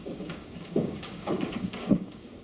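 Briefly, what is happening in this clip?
Irregular soft knocks and thuds of footsteps and handling noise, picked up by a lectern microphone.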